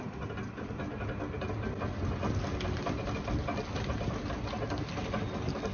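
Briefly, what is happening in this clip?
Belt-driven sugarcane juice crusher running steadily, a dense mechanical rattle with many fine ticks that keeps on without a break.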